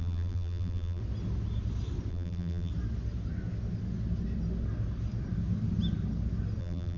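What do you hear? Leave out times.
Calico cat purring close up, a steady low rumble, while being stroked on the head: a contented, relaxed cat.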